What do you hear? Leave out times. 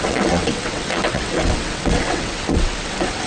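Seawater dripping and trickling into the hull through the open log through-hull fitting, over small clicks and knocks of the paddlewheel log transducer being fitted back in by hand.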